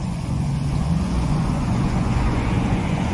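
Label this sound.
car engine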